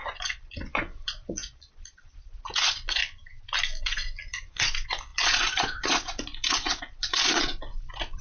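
Foil wrapper of a trading-card pack crinkling and tearing as it is ripped open by hand: a run of irregular crackly rustles, loudest and densest in the middle stretch.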